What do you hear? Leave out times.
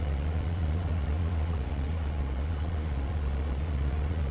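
Cessna 150's four-cylinder Continental O-200 engine and propeller droning steadily, heard inside the cabin in flight.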